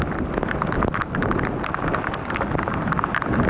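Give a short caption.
Strong typhoon wind buffeting the microphone.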